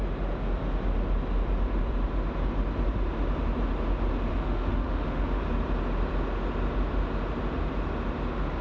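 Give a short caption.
Diesel locomotive engines running steadily, a continuous hum with a constant engine note.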